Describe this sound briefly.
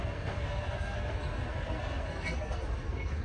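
Freight train running on the rails as it clears the crossing, a steady low rumble of wheels on track.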